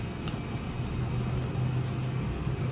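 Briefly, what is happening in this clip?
A few faint clicks and small knocks of 3D-printed plastic steering parts being handled and moved, over a steady low hum.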